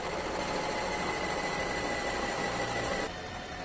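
Panasonic food processor motor running steadily at its lowest speed, the plastic dough blade mixing flour and beetroot juice into pasta dough. The hum becomes quieter about three seconds in.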